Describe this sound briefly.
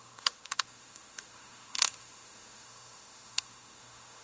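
Handling noise: a few scattered sharp clicks and taps over a faint steady hum.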